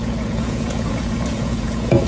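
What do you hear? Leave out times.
Ground beef cooking in a large pot, stirred with a wooden spoon: a low steady sizzle over a constant low hum, with occasional sharp clicks and knocks of the utensils against the pot.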